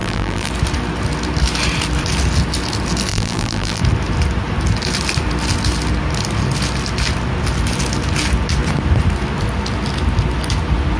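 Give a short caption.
Thin plastic wrapping crinkling and crackling in irregular bursts as hands unwrap a bundle of metal perfume travel atomizers, over a steady low hum.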